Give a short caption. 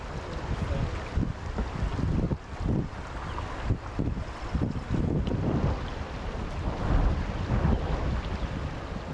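Wind buffeting the microphone in uneven gusts, over the rush of fast-flowing floodwater.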